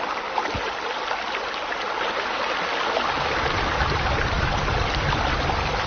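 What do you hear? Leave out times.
Steady rushing and splashing of flowing water, like a small waterfall or spillway.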